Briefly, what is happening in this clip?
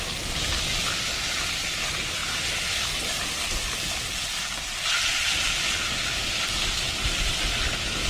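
Fresh green cowpeas sizzling as they fry and are stirred in hot oil with onion, garlic and peppers in a pan.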